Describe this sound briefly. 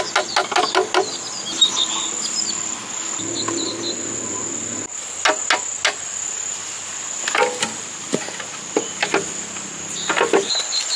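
Steady high chirring of insects.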